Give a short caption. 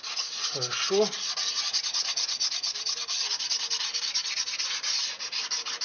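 Very fine sandpaper wetted with WD-40 being rubbed by hand in rapid back-and-forth strokes over the metal cylinder block deck, scouring off old head-gasket residue.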